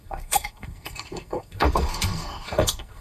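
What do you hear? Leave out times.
A few small clicks and a couple of dull knocks as a drink is gulped from a glass and the glass is set down on a shelf.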